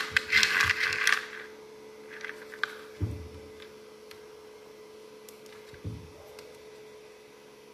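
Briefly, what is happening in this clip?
Small plastic handheld mini fan being run and handled: irregular bursts of whirring and plastic rattling with clicks, over a faint steady hum.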